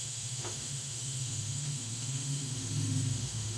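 Masala frying in oil in a kadhai, a steady soft sizzle, while garam masala powder is sprinkled in. Under it runs a steady low hum that is louder than the sizzle.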